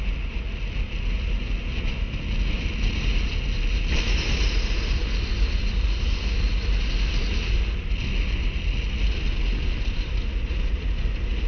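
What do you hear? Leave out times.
Motorcycle being ridden, with wind buffeting the microphone over the running engine.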